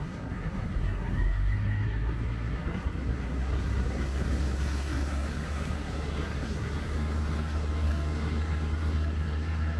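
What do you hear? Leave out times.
Busy road traffic: engines of passing vehicles running.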